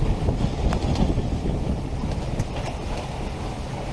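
Steady wind rush buffeting the microphone in a sailing yacht's cockpit, over the low drone of the boat's engine and rushing water as it motors through heavy swells.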